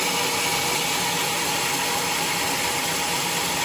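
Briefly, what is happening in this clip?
Large band sawmill cutting lengthwise through a teak log: a steady, noisy mechanical whir from the running blade and carriage, with a faint hum.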